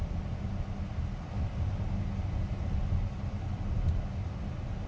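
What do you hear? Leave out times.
Low, steady road and tyre rumble heard inside the cabin of a Chrysler Pacifica minivan cruising at an even speed.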